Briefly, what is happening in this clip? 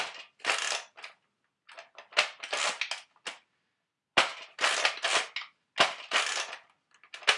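Nerf Zombie Strike Slingfire lever-action blaster being cycled and fired over and over, making sharp plastic clacks and snaps in quick groups of two or three.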